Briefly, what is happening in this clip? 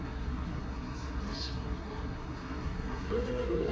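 Telephone ringback tone from a mobile phone placing a call, the sign that the other end is ringing unanswered.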